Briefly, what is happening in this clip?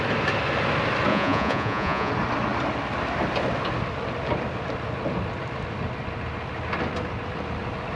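Ford crane truck's engine running steadily.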